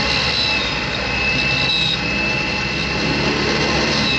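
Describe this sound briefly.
Key-duplicating machine running, its cutter wheel grinding the cuts into a metal key blank as the carriage is guided along the original key. A steady grinding noise with a high, slightly wavering whine.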